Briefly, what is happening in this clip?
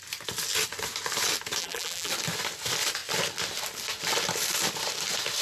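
A paper mailing envelope being pulled open by hand, its packaging crinkling and rustling in an irregular run of crackles, with a few louder crackles and small rips.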